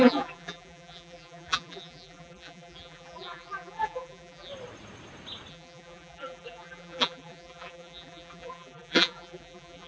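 Small birds chirping steadily in the background, with a few sharp clicks of a metal spoon against a glass bowl during eating. The loudest click comes near the end.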